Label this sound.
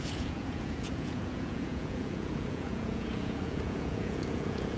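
vehicle engine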